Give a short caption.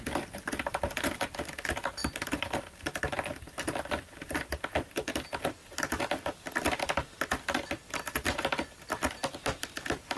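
A cat grooming its front paw close to the microphone: a long run of quick, irregular clicks and smacks.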